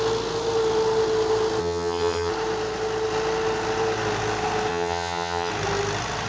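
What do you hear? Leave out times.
Fiat 640 tractor's diesel engine running steadily under load while pulling a disc harrow.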